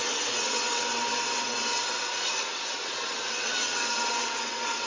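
DeWALT DWE7485 table saw running with its blade cutting through wood: a steady saw whine over the sound of the cut.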